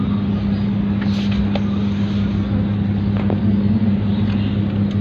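A steady low mechanical hum over a background of noise, with a couple of faint clicks.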